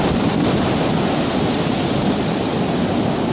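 Steady rushing noise of wind on the microphone mixed with ocean surf, with no distinct events. It gets louder and fuller near the end.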